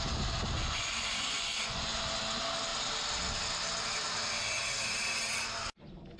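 Masonry power saw cutting a stone cladding tile, a loud steady grinding that cuts off suddenly about five and a half seconds in.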